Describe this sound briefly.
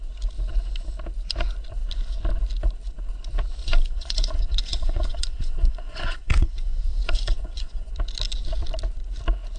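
Tree-climbing gear in use during a rope ascent: scattered clicks and knocks of carabiners, pulley and rope.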